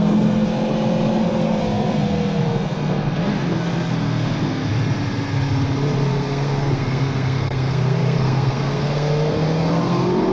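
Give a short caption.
Aprilia Tuono V4 1100 Factory's V4 engine running through an Akrapovic exhaust, the note rising and falling several times as the bike accelerates and eases off.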